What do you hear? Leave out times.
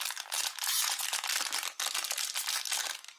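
Clear cellophane wrapper crinkling as it is pulled open by hand to free a small plastic toy.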